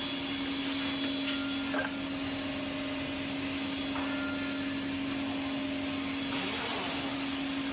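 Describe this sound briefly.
Woodmaster 1.7 m double-end cut-off saw running, its twin circular-saw motors giving a steady hum.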